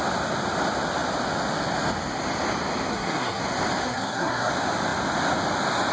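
Firehole Falls, a waterfall on the Firehole River, with its rapids below: a loud, steady rush of falling and churning whitewater.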